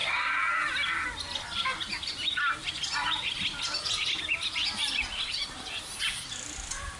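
Small birds chirping and singing, many short calls overlapping, with a denser run of calls in the first second; faint.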